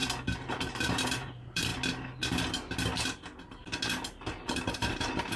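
Popcorn kernels popping dry, with no oil, in a covered pot on the stove: a dense run of sharp pops. Kernels and popped corn rattle against the pot and its glass lid as the pot is shaken.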